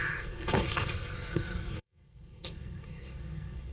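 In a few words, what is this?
crow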